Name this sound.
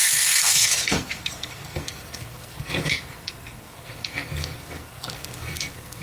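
toy parts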